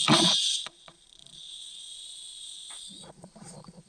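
Snap Circuits whistle chip (piezo) driven by the square wave of a 555 timer light-sensor circuit, giving a high-pitched ticking buzz. It drops to faint about a second in as the light sensor is covered, and stops a little after three seconds. A short knock sounds just after the start.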